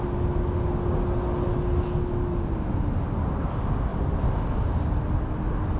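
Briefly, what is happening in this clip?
Steady low outdoor rumble of wind and distant road traffic, with a passing engine's drone that holds one pitch.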